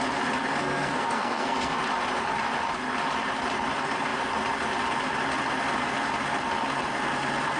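Electric countertop jug blender running at a steady speed, churning berries in almond milk into a smoothie, with a steady motor whine over the noise of the mixing.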